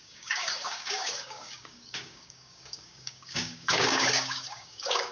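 Water splashing and churning in several bursts as a hand thrashes in a small tank, grabbing at a fish; the loudest burst comes about four seconds in.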